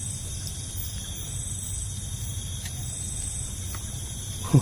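Night insects chirping: a steady high-pitched trill with a pulsing call repeating about every second and a half. A brief low sound comes near the end.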